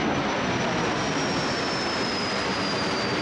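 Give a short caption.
Cessna CitationJet CJ1's twin Williams FJ44 turbofans at takeoff power.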